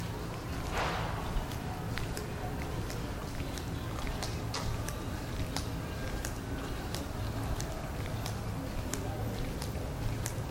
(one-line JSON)
{"title": "Via Giacomo Ciamician, Trieste, Italy - night walk", "date": "2013-09-07 00:41:00", "description": "street at night with steps", "latitude": "45.65", "longitude": "13.77", "altitude": "44", "timezone": "Europe/Rome"}